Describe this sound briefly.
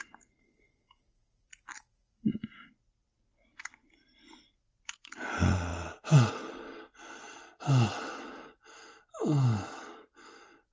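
A man's close-miked ASMR mouth sounds, acting out a vampire drinking from the neck.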